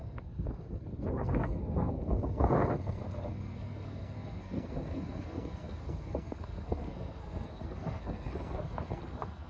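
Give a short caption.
Chevrolet S10 pickup being test-driven: an uneven engine rumble with crackles while it moves at low speed.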